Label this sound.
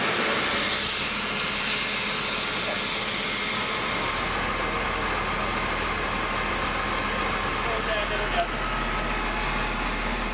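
truck engine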